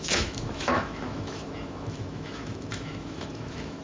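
Tarot cards being handled and drawn from the deck: a few sharp snaps and taps in the first second, then only faint occasional ticks.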